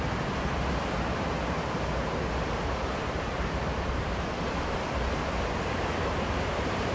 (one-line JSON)
{"title": "Japonia - Kamakura Seaside", "date": "2015-01-13 20:03:00", "description": "Seaside at Kamakura. Windsurfers, children playing. Recorded with Zoom H2n.", "latitude": "35.31", "longitude": "139.54", "altitude": "5", "timezone": "Asia/Tokyo"}